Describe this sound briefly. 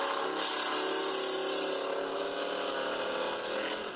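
Mud-racing truck's engine revving hard as it powers through a mud pit, its pitch rising and falling with the throttle.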